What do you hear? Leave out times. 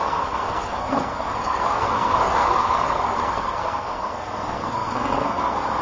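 A vehicle driving on a rough unpaved road: the engine runs low and steady under noise from the tyres on the loose surface, swelling and easing at times, with occasional light knocks.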